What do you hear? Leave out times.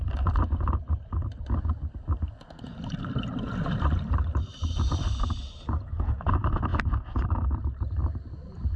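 Scuba diver breathing through a regulator underwater.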